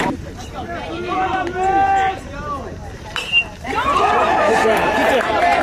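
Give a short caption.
Baseball crowd voices and shouts.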